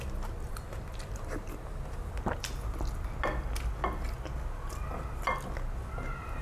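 Wooden spoon and fork knocking and scraping against a plate and glass dish, a handful of light clicks a second or so apart, over quiet chewing and a steady low background hum.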